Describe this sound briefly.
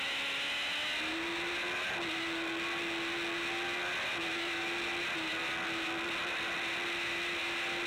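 Sport motorcycle's engine at race pace, heard on board over heavy wind rush.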